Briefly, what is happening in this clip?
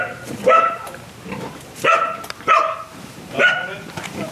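A dog barking over and over in short, loud barks, often two or three in quick succession.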